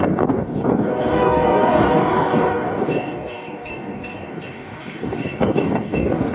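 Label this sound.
train horn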